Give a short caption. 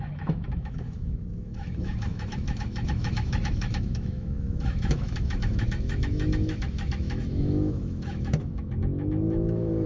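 Can-Am Outlander 850 ATV's V-twin engine running and revving.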